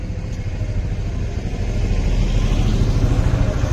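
A motor vehicle engine running close by: a deep, heavy rumble with a faint steady whine above it, growing slightly louder.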